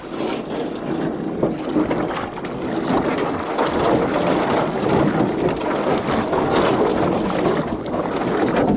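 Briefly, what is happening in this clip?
Shallow river water splashing and rushing along the hull of a small flat-bottom boat being dragged through a riffle, with scrapes and knocks against the hull.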